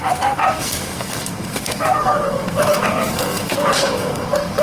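Infant macaque giving a run of short, faint whimpering squeaks, with scattered light clicks.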